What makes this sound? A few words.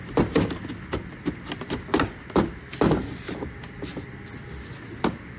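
vacuum cleaner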